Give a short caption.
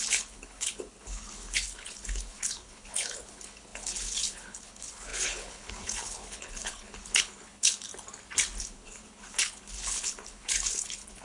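Close-up wet eating sounds: fingers squishing and mixing rice with curry, and chewing and lip smacks, in a dense run of sharp wet clicks.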